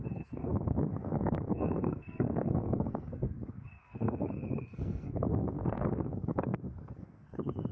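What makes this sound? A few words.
wind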